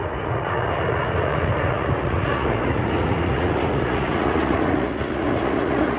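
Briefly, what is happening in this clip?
Boeing 777 on final approach passing low overhead, its twin turbofan engines running at approach power.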